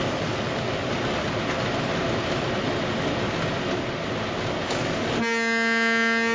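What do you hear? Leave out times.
M62 diesel locomotive running under way, a loud steady engine and rolling drone heard from the cab.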